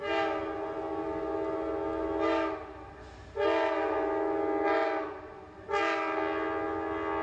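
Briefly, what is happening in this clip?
Amtrak P42DC diesel locomotive's air horn sounding a long series of chord blasts, some short and some long, growing louder as the train approaches.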